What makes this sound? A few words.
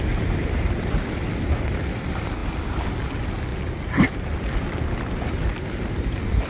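wind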